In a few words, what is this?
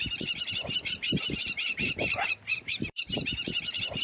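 animal calls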